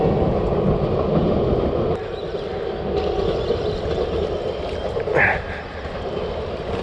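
Wind rumbling on the microphone, with a faint steady hum beneath it and a brief shout about five seconds in.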